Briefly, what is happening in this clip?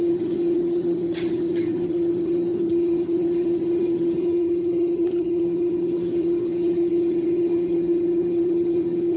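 Airbus A330-200 jet engines heard from inside the cabin, running with a steady hum and rush as the airliner lines up with the runway.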